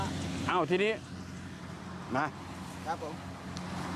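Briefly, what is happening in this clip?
Engine of a rice combine harvester running steadily, a low even hum, with a few short bursts of voices over it.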